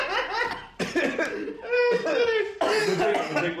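Men laughing hard together in repeated bursts.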